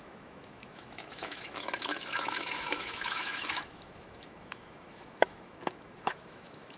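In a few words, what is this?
pouring liquid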